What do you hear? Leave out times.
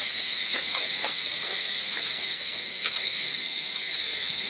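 Insects droning steadily in one high, unbroken buzz.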